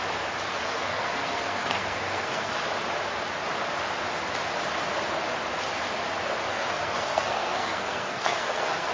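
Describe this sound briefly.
Fountain water splashing with a steady rush, with a few brief sharper splashes standing out.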